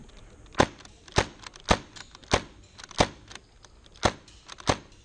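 MK23 airsoft pistol built into a 3D-printed RM277 carbine body firing single shots: about nine sharp pops, roughly every half second or so, with one longer gap near the middle.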